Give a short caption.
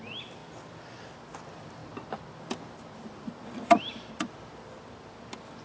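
Honeybees humming around an open top bar hive, with sharp knocks and clicks of the metal hive tool and wooden bars being handled.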